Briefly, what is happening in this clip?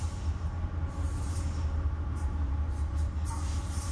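Diesel-hauled double-stack container freight train approaching and rolling past close by. It makes a steady low rumble of locomotive engines and steel wheels on rail.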